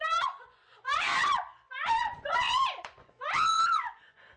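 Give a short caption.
Two women screaming in a string of about six short, high-pitched shrieks, a disgusted reaction to a foul-tasting jelly bean.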